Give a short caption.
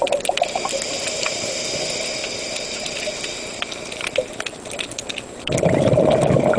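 Scuba diver breathing through a regulator underwater: three long bursts of exhaled bubbles crackling and gurgling, with a quieter hissing inhalation through the regulator between them.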